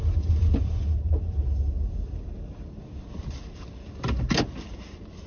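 Low rumble of a car moving slowly, heard from inside the cabin, fading as it comes to a stop about two seconds in. A short burst of noise follows about four and a half seconds in.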